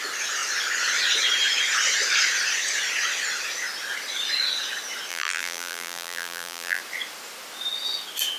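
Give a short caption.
Forest birds calling.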